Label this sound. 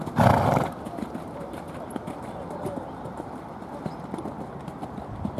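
horse hooves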